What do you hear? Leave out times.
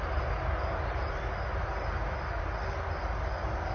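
Outdoor ambience.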